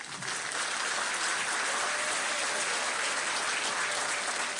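Audience applauding: dense, steady clapping from a large crowd that builds within the first half second and dies away near the end.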